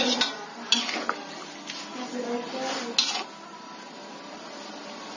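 Metal ladle stirring and scraping in an aluminium wok of chicken simmering in soy-sauce gravy, with a few sharp clanks of metal on the pan, loudest about half a second in and just past two and a half seconds in.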